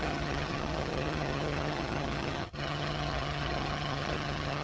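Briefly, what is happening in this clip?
A vehicle engine idling: a steady low drone.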